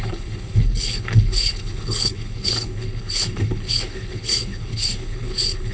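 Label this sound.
fishing reel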